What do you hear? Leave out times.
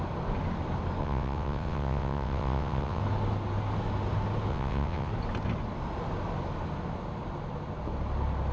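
Jeep engine running as the vehicle drives along a mountain road, heard from a camera mounted on the hood, with a steady low engine drone over road noise.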